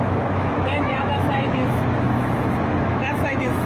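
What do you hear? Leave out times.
Steady traffic noise from a busy multi-lane highway below, with voices talking over it.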